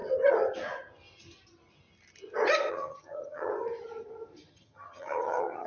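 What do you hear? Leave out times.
Dogs barking in bursts.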